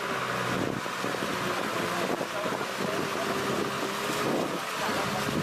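Kubota M6040 tractor's diesel engine running steadily under load as it pulls a rotary tiller through wet paddy mud.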